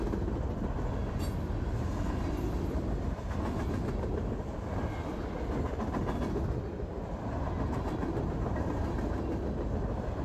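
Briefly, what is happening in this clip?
Norfolk Southern freight train's open-top high-side cars rolling past at speed, a steady heavy rumble of steel wheels on rail.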